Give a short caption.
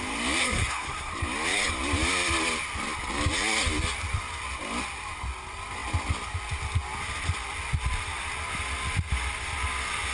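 Off-road racing motorcycle engine being ridden hard, its revs rising and falling over and over as the throttle opens and shuts, with frequent knocks and jolts from the rough ground.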